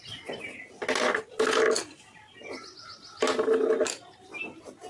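Three short bird calls, each under a second, in an otherwise quiet room: two close together about a second in, and one more about three seconds in.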